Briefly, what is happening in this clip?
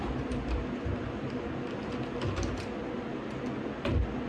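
Small screwdriver clicking and tapping on the screws and metal backplate of a graphics card as the backplate screws are undone: faint, scattered light clicks.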